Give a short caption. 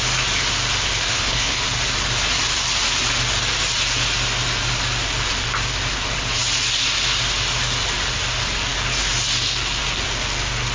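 Ginger-and-scallion crab sizzling in a pan over high heat as its sauce boils down, with occasional scrapes and knocks of stirring.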